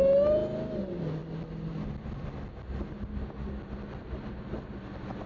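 Supercharged 6.2-litre HEMI V8 of a Dodge Challenger SRT Hellcat Super Stock, heard from inside the cabin while driving. The engine note rises and falls under acceleration near the start, then settles into a steady low drone with road noise.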